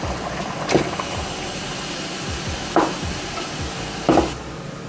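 Frozen cauliflower florets dropped by hand into a saucepan of boiling water: four sharp plops, about one every second or two, over the steady hiss of the boiling water.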